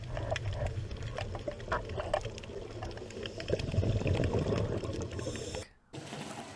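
Underwater ambience from a dive camera: a steady low rumble with watery bubbling and many scattered sharp clicks. It stops abruptly about six seconds in, then gives way to quieter steady noise.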